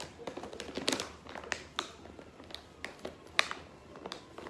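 Clear plastic bag of dried shredded chicken crinkling as a snack is taken and eaten from it: irregular small crackles and clicks, one sharper click about three and a half seconds in.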